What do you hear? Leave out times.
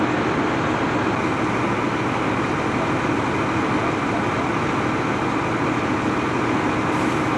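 Fire apparatus diesel engines running steadily at high idle, as they do when pumping or powering an aerial ladder.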